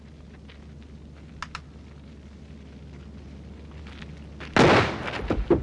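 Execution volley of rifle fire: one loud sudden volley about four and a half seconds in, followed at once by a few more sharp shots and their echo, over a low steady hum.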